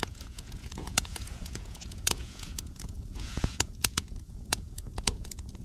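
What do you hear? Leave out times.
Campfire of split wood burning, crackling with frequent, irregular sharp pops and snaps over a low steady rush of flame.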